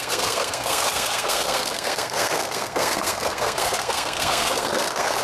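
Aluminium foil crinkling and crackling continuously as it is pressed and crimped around the rim of a metal baking pan to seal it.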